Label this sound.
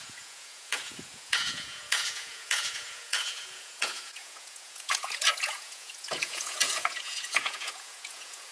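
knocking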